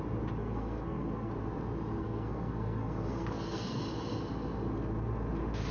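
A low steady hum under a faint hiss, with a brief soft rush of higher hiss about three seconds in.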